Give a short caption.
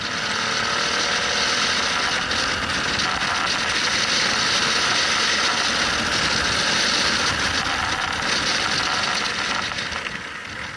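Suzuki V-Strom 650's V-twin engine and rushing wind heard from on board the motorcycle.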